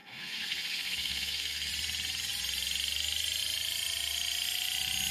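Homemade 3D-printed three-phase brushless DC motor starting up and spinning up: an electric whine that climbs slowly and steadily in pitch as it gains speed, over a steady high-pitched tone and a low hum.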